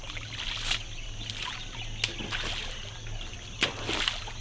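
Elephant's trunk slapping and sloshing in a shallow pool of muddy water: several short wet splashes, the biggest a cluster near the end.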